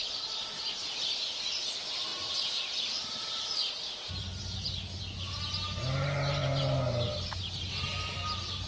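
Sheep bleating: a few faint bleats in the first few seconds, then a loud, deep bleat close by, lasting over a second, about six seconds in, and another short bleat after it.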